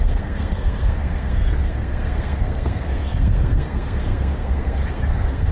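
Low, uneven rumble of a distant diesel locomotive hauling a wheat train out of a passing loop, mixed with wind on the microphone. Birds chirp faintly now and then.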